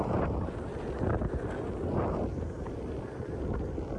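Wind buffeting the microphone over the rumble of an electric skateboard's hub-motor wheels rolling on asphalt, with a few louder gusts.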